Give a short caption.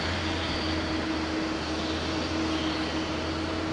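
Boeing 767-300ER airliner on final approach, its jet engines giving a steady rumble with a constant hum.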